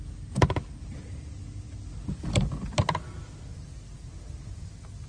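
Plastic electrical connector on a brake booster pressure sensor being worked by hand as its locking tab is flicked back: a few sharp clicks and knocks, one about half a second in and a cluster between two and a half and three seconds in.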